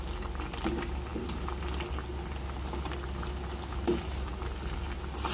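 Noodle-soup broth boiling in a steel pot, a steady bubbling, with a couple of light clicks of metal tongs against the pot, about a second in and again near four seconds.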